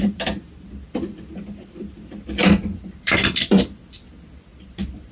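Scattered small clicks and knocks of a metal mounting plate and wires being handled at an electrical back box. The loudest run of clicks comes about two and a half to four seconds in, with one more near the end.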